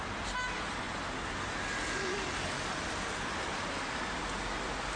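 Steady road traffic noise of a city street, with a short high chirp about half a second in.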